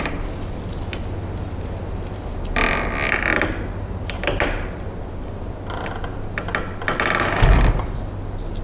Antalgė, Lithuania, abandoned school entrance door
abandoned school: entrance door swaying in the wind
Utenos apskritis, Lietuva